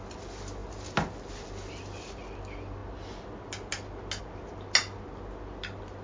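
Scattered sharp clicks and clacks of seafood shells (crab, shrimp and mussel) being handled and set down on the table as they are eaten by hand, the loudest about five seconds in, over a low steady hum.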